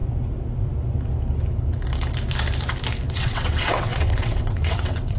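Foil wrapper of a 2022 Panini Select football trading-card pack crinkling and tearing as it is ripped open by hand. The crackling runs from about one and a half seconds in to near the end, with one sharper tear about three and a half seconds in.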